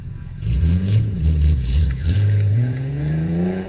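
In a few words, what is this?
race car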